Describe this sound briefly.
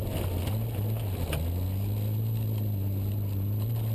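Ford Festiva's small four-cylinder engine pulling hard on a dirt rallycross course, heard from outside the car.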